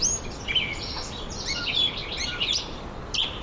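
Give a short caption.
Songbirds chirping and singing, many short, quick calls overlapping continuously, over a steady background hiss.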